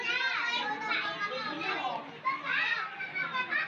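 Several young children's high-pitched voices chattering and calling out over one another without pause, the hubbub of a room full of small children.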